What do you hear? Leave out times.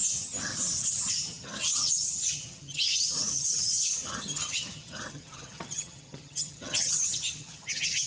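Long-tailed macaques screaming during a scuffle.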